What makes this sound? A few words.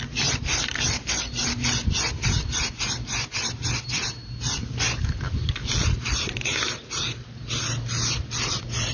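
spray can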